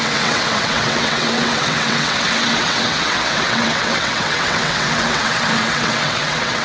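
Tri-ang OO-gauge model trains running on the track: a steady hissing running noise of wheels on rails and small electric motors, with a faint hum that comes and goes.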